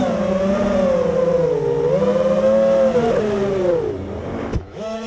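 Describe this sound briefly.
FPV quadcopter's motors and propellers whining, the pitch rising and falling with the throttle as it banks and swoops low.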